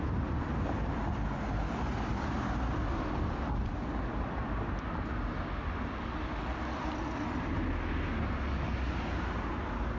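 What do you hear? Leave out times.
Road traffic.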